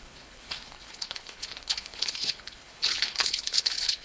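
Crinkling and rustling of a toy's packaging wrapper being handled and worked at with scissors, busier and louder over the last couple of seconds.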